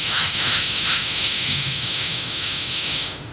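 A chalk blackboard being wiped with a hand-held duster: a hissing scrub of quick repeated rubbing strokes that stops a little before the end.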